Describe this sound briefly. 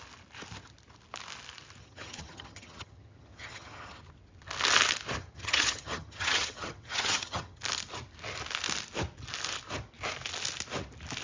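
Foam-bead (floam) slime being kneaded and squeezed by hand, crackling and crunching as the beads are pressed together.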